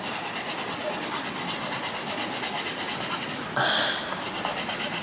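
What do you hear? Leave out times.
Coloured pencil shading on paper: faint, quick back-and-forth strokes in an even rhythm.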